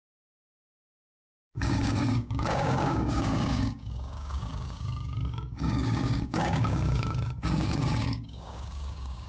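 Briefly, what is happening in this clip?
Lion roaring.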